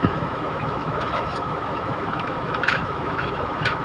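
Handling a small plastic folding drone: a few sharp plastic clicks and taps as its body and folding arms are moved, over a faint steady high tone.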